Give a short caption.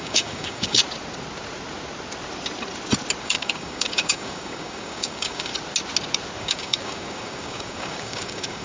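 Small metal hardware and hand tools clicking and clinking as nuts, screws and wire leads are fitted to a radio terminal strip.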